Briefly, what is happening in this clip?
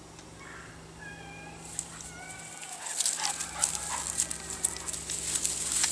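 Dogs play-wrestling.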